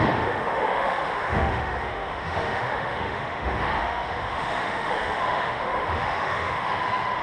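1/10-scale electric RC stadium trucks racing on a carpet track: motor whine rising and falling with tyre and chassis noise, echoing in a large hall, with a few dull thumps.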